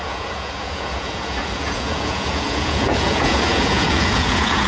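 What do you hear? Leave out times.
Diesel train on a rural single line running past.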